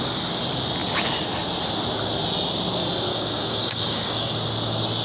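Steady chorus of summer insects, a high even buzz, with one sharp click about three and a half seconds in.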